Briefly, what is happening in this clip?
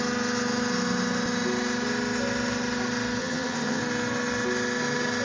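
Electric motor of an oil pump in a peanut-oil press shop running with a steady hum while it pushes oil through hoses into jugs.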